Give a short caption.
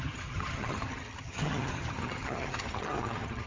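Mountain bike rolling fast down a dirt trail: wind buffeting the microphone and tyre rumble, with sharp knocks and rattles from the bike over bumps.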